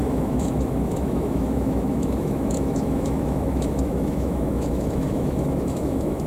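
Steady low rumble of distant city traffic, with a few faint, sharp ticks scattered through it.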